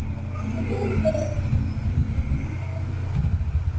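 A steady low rumble, picked up by a phone's microphone, with no speech over it.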